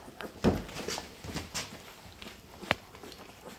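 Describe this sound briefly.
A mother dog and her young puppies moving about on soft bedding in a whelping box: scattered soft scuffs, rustles and knocks.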